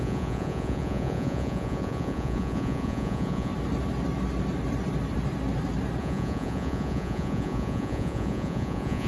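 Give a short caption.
Caterpillar engine running steadily, driving a Frick sawmill's circular head saw as it cuts a slab off a big log.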